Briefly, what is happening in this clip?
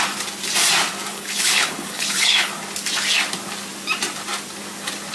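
Eight-week-old kittens play-fighting on a fabric cat bed.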